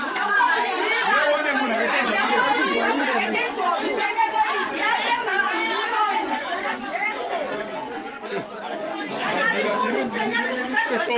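Many people talking at once over one another: a dense crowd chatter.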